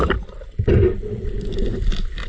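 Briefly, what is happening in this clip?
Water sloshing and gurgling with a low rumble, broken by many short knocks and bumps.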